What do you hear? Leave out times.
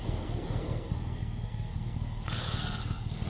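Motorcycle engine running steadily at a low, even note.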